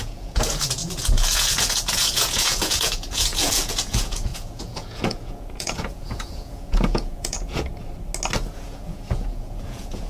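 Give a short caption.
Trading card packs being opened and cards handled: scattered sharp clicks and taps.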